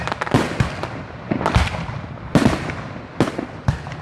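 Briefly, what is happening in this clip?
Fireworks display.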